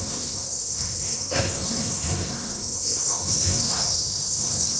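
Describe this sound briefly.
Steady, high snake-like hissing for a snake played by a line of children, with a few faint knocks beneath it.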